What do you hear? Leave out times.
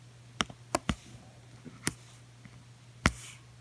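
Small sharp plastic clicks and taps, about nine at irregular intervals, as a diamond-painting drill pen picks square resin drills off a plastic tray and presses them onto the sticky canvas.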